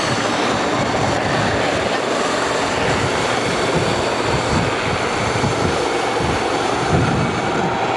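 Two Westland Lynx helicopters flying a close formation display overhead: steady rotor and engine noise with an uneven low thudding from the rotor blades.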